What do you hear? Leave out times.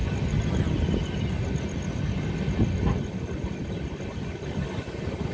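Passenger train running, heard from inside the carriage: a steady low rumble of wheels on the rails.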